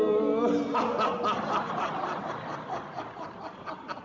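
A man holds a long 'eu' sound while squeezing his pelvic floor muscles. About half a second in it breaks off into rapid, rhythmic laughter that trails away: a laughter-therapy laugh that ends the squeeze.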